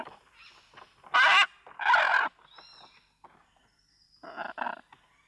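A series of loud animal calls. The two loudest come about one and two seconds in, and a quick pair of calls follows near five seconds.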